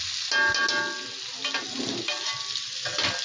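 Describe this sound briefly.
Tofu and salted fish stir-frying in a wok: a steady sizzle in hot oil, with the stirring utensil clacking and scraping against the pan many times.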